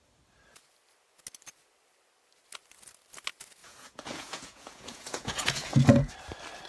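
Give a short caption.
A few faint clicks.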